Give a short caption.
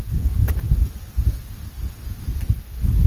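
Footsteps on a paved rural path, with an irregular low rumble and a few sharp clicks scattered through.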